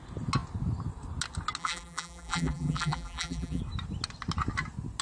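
Thin aluminium drink can crinkling and clicking in the hands as its cut side flaps are bent back and pinched open: a dozen or more sharp, irregular crackles over a low rumble.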